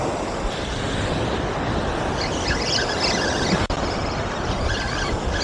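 Steady wind rumbling on the microphone, with the wash of surf breaking on the beach behind it.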